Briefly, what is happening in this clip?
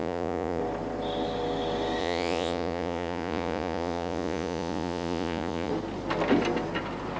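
Hydraulic loader crane on a log truck working, with the steady drone of the engine-driven hydraulic pump.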